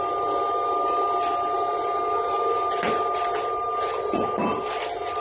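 Powerhouse inverter welding machine switched on and idling with a steady two-tone whine. The cables and clamp are handled over it, with a light click about three seconds in and a sharper click about four and a half seconds in.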